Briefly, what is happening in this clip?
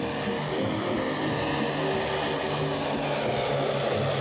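Propellers of a large twelve-engine radio-controlled Dornier Do X flying-boat model droning steadily in a low fly-by.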